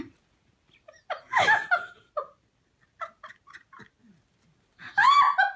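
High-pitched giggling from a person in short bursts, loudest near the end.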